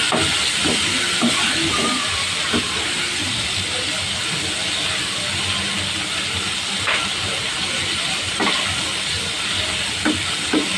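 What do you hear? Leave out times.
Squid tentacles and fins deep-frying in hot oil in a wok over a high flame: a steady sizzle, with scattered sharp clicks as tongs stir the pieces.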